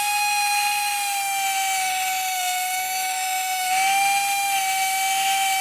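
Angle grinder running at full speed while grinding the engine casing flat around the oil drain plug hole: a steady high whine with a hiss, wavering slightly in pitch. It is switched off at the very end and its whine falls as it winds down.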